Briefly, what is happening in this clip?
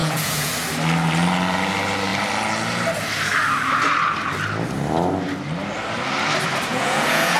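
Ford Capri with a Cosworth 2.0 16-valve turbocharged four-cylinder engine revving hard, its pitch climbing and dropping again and again as it accelerates and lifts. The tyres squeal several times in the slides.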